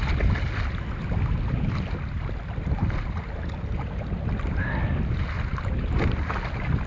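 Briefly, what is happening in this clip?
Wind buffeting the microphone in a heavy, gusting rumble, with small waves lapping against a kayak's hull and a few light clicks and knocks.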